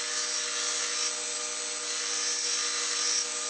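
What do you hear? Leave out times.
Belt grinder running steadily while a Damascus steel blade is held against the belt to grind a bevel: a constant motor whir with a grinding hiss.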